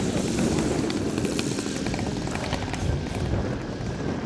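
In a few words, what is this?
model airplane engine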